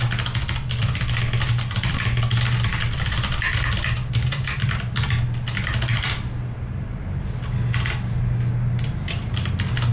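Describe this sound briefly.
Typing on a computer keyboard: rapid runs of keystrokes in bursts, with brief pauses between them, over a steady low hum.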